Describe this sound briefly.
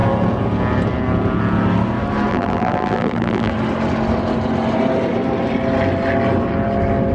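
Trophy truck engines running hard as the race trucks speed past on a dirt desert course.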